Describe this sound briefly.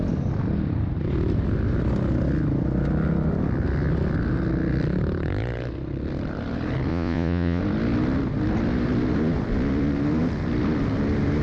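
Motocross dirt bike engine revving hard and falling back over and over as it is ridden around the track and shifted through the gears.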